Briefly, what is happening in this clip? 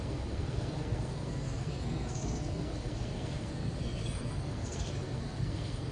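Outdoor ambience.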